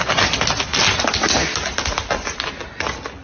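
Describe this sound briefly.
A dog's booted paws scrabbling on a tiled floor: rapid, irregular tapping and clicking.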